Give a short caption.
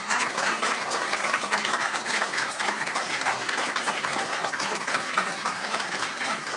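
Audience applauding.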